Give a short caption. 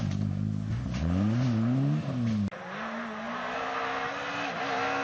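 Racing car engines revving hard, their pitch rising and falling again and again through gear changes and lifts, with tyres skidding and people's voices. The sound changes abruptly several times as a different car takes over.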